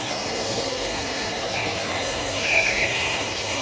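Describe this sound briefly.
Natural ambience with birds calling: scattered short chirps and calls come and go over a steady background hiss.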